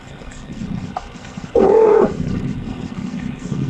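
A cat meows once, a single call about half a second long near the middle.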